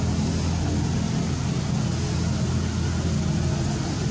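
A steady low mechanical hum or rumble, like an engine or motor running, holding level throughout.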